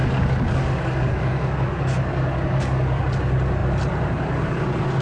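Fishing boat's engine running with a steady low hum, under wind and sea noise, with a few faint short ticks from about one and a half seconds in.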